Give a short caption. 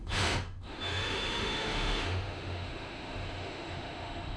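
Cordless screwdriver with a Phillips bit driving a self-tapping plastic anchor into drywall. It runs in spurts.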